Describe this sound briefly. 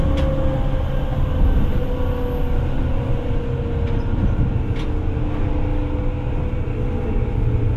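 Seibu 301 series resistance-controlled electric train running, heard from inside motor car MoHa 301-10: a steady rumble of wheels on track with a traction motor and gear whine that slowly falls in pitch as the train slows. A few sharp clicks cut through.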